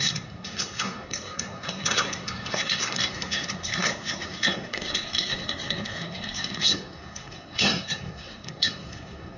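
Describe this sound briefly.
Hand ratchet wrench clicking as it tightens bolts on a roof-rack bracket.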